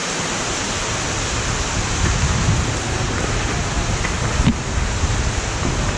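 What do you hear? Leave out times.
Wind.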